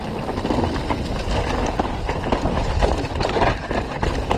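Mountain bike descending a rough trail: tyres running over dirt and rocks, with a steady rumble and many small rattling knocks from the bike.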